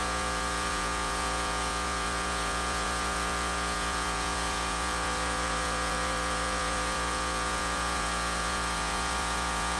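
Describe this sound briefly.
Air compressor running steadily, a continuous mechanical hum with a fast even pulse underneath.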